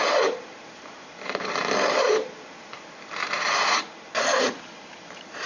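A metal file scraping back and forth across a small hard piece of cured red epoxy resin, shaping it: about five separate rasping strokes, each up to a second long, with short pauses between.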